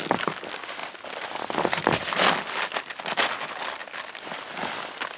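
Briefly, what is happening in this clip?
Velcro strips on a heavy canvas tent door being pressed and pulled while the fabric rustles: irregular crackling and short ripping noises.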